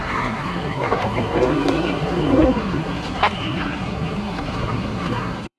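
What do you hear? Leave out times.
Domestic chickens, hens and a rooster, clucking at roost, with many short, scattered calls.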